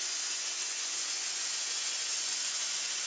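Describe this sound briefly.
Wood-Mizer LT15 band sawmill sawing a maple log lengthwise: the mill runs steadily under load while the band blade hisses through the wood.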